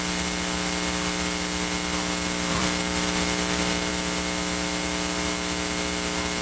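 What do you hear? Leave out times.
Steady electrical hum made of several fixed tones over an even hiss.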